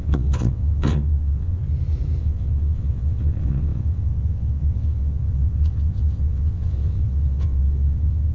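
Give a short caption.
Steady low background rumble.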